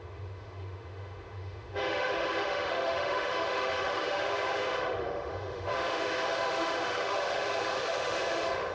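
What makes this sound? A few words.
train horn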